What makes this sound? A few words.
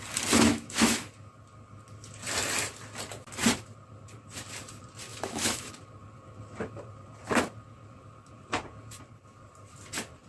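knocks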